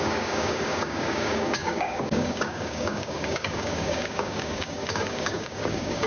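Chopped salted dried radish (chai po) frying in oil in a wok, sizzling steadily while a wooden spatula stirs and scrapes it, with frequent light clicks of the spatula against the pan.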